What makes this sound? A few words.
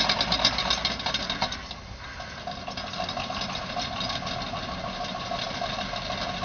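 earthmoving machinery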